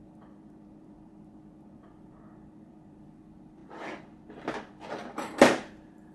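Handling noise from fly-tying tools at the vise: four short rustling scrapes over about two seconds, the last and loudest ending in a sharp click, as the tier reaches for the whip-finish tool. Under them a faint steady hum.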